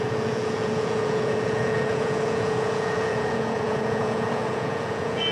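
Airbus A320neo's CFM LEAP-1A turbofan engines running at taxi power: a steady drone with a constant humming tone.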